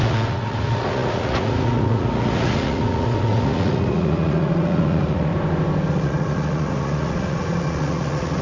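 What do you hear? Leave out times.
Motorboat running at speed: a steady engine drone over rushing water and spray from the hull cutting through choppy sea, with a few splashes as it meets the waves.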